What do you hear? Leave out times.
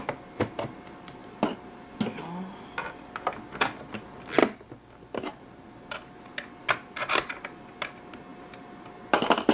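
Irregular light clicks and knocks of hands handling the small metal case of a portable tape recorder, with a small screwdriver working the screws of its base panel, over a faint steady hum.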